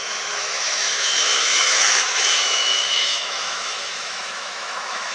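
Airbus A330-200 twin jet engines running as the airliner lines up on the runway for takeoff: a steady rush with a high-pitched whine on top.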